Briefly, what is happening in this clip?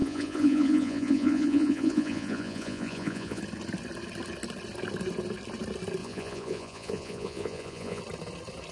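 Raspberry juice poured from a cooking pot into a glass bottle.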